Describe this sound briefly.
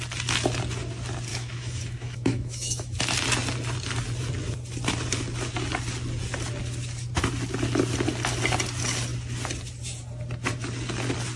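Hands crushing blocks of reformed gym chalk, the chalk crunching and crumbling into powder in irregular bursts, with a few sharp cracks as pieces snap. A steady low hum runs underneath.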